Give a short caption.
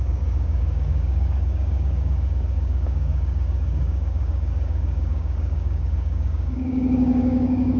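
Engines of off-road four-wheel-drive vehicles running at low speed as they crawl over rocks, a steady low rumble.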